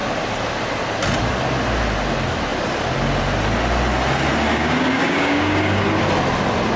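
Whitewater rapids rushing steadily, a loud, even roar of foaming water. A low rumble comes and goes underneath, and there is a single knock about half a second in.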